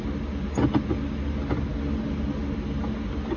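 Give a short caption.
Small clicks and scrapes of a hand screwdriver and fingers working a screw blind among wiring.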